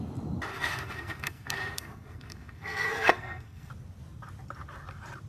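Making instant coffee in a metal camping mug: the coffee stick scrapes and rubs against the inside of the mug while stirring, in a few short irregular bursts, the strongest about three seconds in.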